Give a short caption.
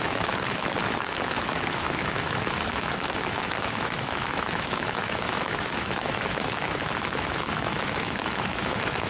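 Steady rain, a dense patter of many small drops hitting surfaces.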